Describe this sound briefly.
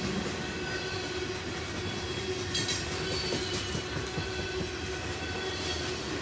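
Empty CSX coal train's gondola cars rolling past on steel wheels: a steady rumble of wheels on rail with scattered clacks and a thin, steady wheel squeal over it.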